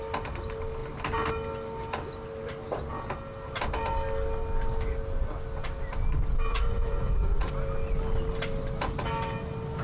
Church Bells at Zlarin, Croatia - (788 UNI) Church Bells at Sunday
Sunday early morning (6:30 am) bells recorded from a boat, thus the crackling sound, wind, and voices.
Recorded with UNI mics of Tascam DR 100 Mk3.